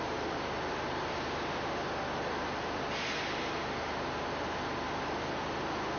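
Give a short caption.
Loud, steady industrial machinery noise.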